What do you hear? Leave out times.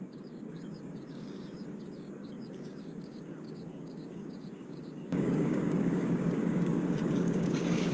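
Steady low outdoor rumble with a faint, rapid high flicker above it.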